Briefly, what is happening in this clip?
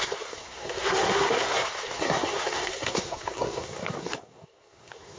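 Water splashing and sloshing in an ice hole as a large burbot is hauled up through it on a setline.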